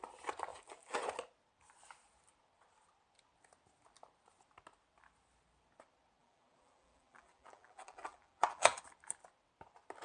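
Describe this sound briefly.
Cardboard mouse box being handled and pried open by hand: irregular rustling, scraping and clicking of the packaging flaps.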